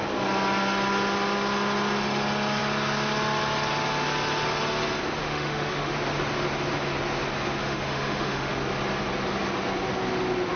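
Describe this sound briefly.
1963 Jaguar XK-E's straight-six racing engine heard from inside the cockpit under hard acceleration. Its pitch climbs through the revs, drops at gear changes and lifts.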